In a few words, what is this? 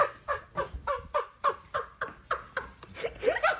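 laughter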